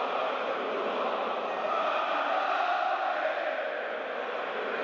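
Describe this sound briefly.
A large stadium crowd of football supporters chanting in unison.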